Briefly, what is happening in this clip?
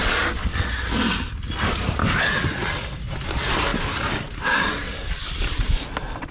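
Metal climbing gear (carabiners and camming devices) clinking and clicking in many short, uneven bursts, with hands and clothing scraping on sandstone as a climber works up a chimney and places protection.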